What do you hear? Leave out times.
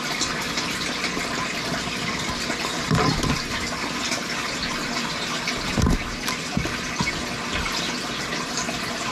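Steady rushing hiss like running water, with a dozen or so sharp clicks and knocks at irregular intervals. The knocks come from dubia roaches being fed to a giant African bullfrog with metal tongs in a plastic tub.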